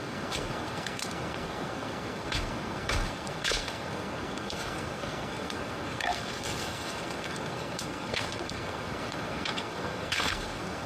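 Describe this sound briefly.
Wood campfire crackling, with irregular sharp pops, some of them loud, over a soft steady hiss.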